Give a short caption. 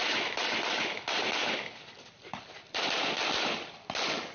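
Rapid pistol fire from a practical-shooting stage run: quick strings of shots, pairs and bursts, each with a short echoing tail.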